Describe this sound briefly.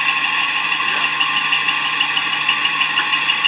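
Steady hum and hiss of an idling police car heard through its dash-camera audio, with a fast, even flutter running through it.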